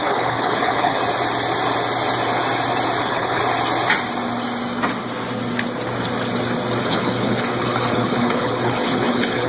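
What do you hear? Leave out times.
A 1986 Lady Kenmore top-loading washer filling at start-up: a steady rush of water pouring into the tub.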